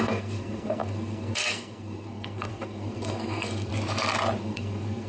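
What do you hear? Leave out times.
Knocks and clacks of a kitchen cabinet and a hard plastic salt container being handled.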